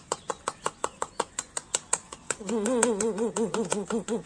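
Rapid, steady hand clapping, about six claps a second, done as a clapping yoga exercise at its fastest round. About two and a half seconds in, a voice joins in with a wavering pitch that bobs in time with the claps.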